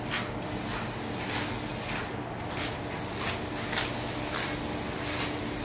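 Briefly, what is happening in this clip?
Paint being sprayed: a steady hiss that stops briefly several times as the trigger is let off.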